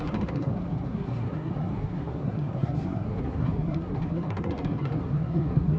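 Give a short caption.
Steady low drone of a loaded inland cargo barge underway, slowly growing a little louder.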